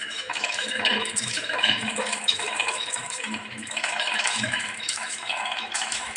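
Many glass marbles rolling down wooden marble-run tracks, a spiral and a wavy slope, with a steady stream of clicks and clacks as they knock against the wood and each other.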